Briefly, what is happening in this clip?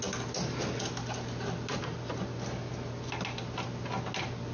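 Irregular clicks and light knocks as a PS4 Slim motherboard is set into and adjusted in the board holder of a BGA rework station, over a steady low hum.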